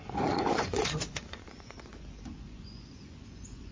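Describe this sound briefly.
Small songbirds chirping and whistling on and off.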